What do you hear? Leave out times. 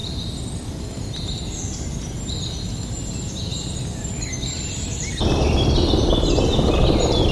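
Wild songbirds singing, a steady chorus of short chirps and trills.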